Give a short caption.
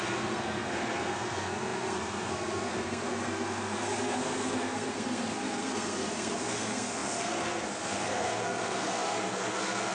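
A field of dirt-track stock cars running together around the oval, their engines blending into one loud, steady drone.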